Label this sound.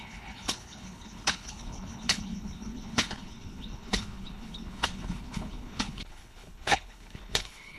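hoe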